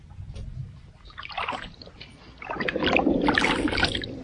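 Water splashing and sloshing as plums are washed by hand in a bucket: a few short splashes, then busier splashing from about two and a half seconds in.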